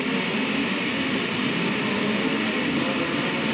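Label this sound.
race car engine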